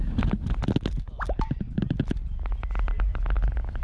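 Heavy wind and road rumble on an action camera's microphone as a road bicycle rolls in to a stop. It carries sharp clicks that come in a fast run near the end, and a brief rising squeak about one and a half seconds in.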